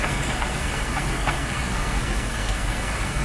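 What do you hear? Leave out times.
A few faint clicks from a computer mouse as the view scrolls, over a steady low hum and hiss.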